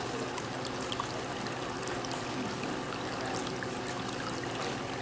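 Steady trickling and pouring of circulating aquarium water, over a low steady hum.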